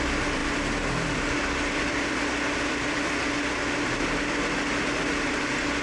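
Desktop PC's fans running with a steady whir and a low hum. The machine is powered on but not booting.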